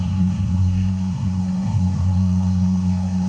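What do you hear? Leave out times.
Engine of a rice combine harvester running steadily, a constant low drone.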